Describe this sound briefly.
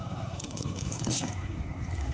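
Cast net being hauled out of the water onto a concrete bank: the mesh scraping on the concrete and its sinkers clicking.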